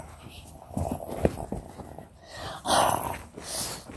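A child's growling and breathy hissing noises voicing plush toy lions fighting, with light rustles and taps of the plush toys handled close to the microphone; the loudest is a breathy burst about three seconds in.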